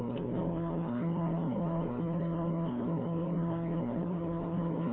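Steady electrical mains hum, several fixed tones buzzing together, with a single short click at the very start.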